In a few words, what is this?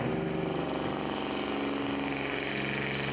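truck engine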